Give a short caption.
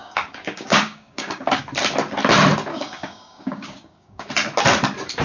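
Small porcelain toy teacups, saucers and teapot clinking and knocking as they are set down on a wooden table.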